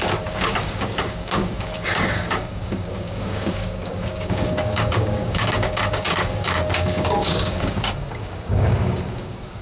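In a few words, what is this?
street traffic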